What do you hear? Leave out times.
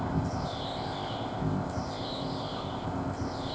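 VL10 electric locomotive and its coaches moving slowly along the station track.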